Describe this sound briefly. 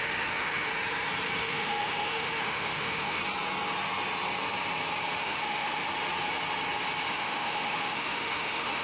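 Band sawmill blade cutting through a large teak stump log, a steady sawing noise.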